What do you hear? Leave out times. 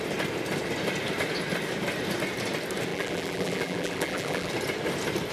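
Railway train rolling past, its wheels clattering steadily over the rail joints.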